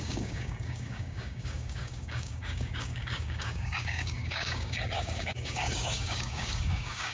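A dog panting in quick, even breaths, about three a second, with two brief louder knocks, about halfway through and near the end.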